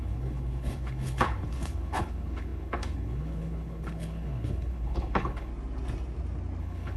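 Kitchen knife cutting an onion on a cutting board: a few irregular sharp knocks of the blade on the board, the loudest about one and a half seconds in.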